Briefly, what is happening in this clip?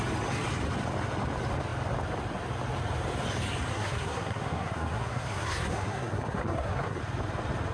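A Honda Wave S110's small single-cylinder four-stroke engine running as the motorbike is ridden along a street.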